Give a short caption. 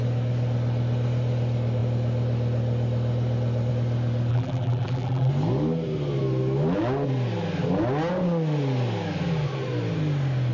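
BMW E60 M5's S85 V10 idling steadily at the exhaust.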